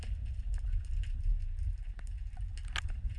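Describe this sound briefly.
Sound picked up through an underwater camera's housing: a steady low rumble of water moving past it, with scattered clicks and crackles.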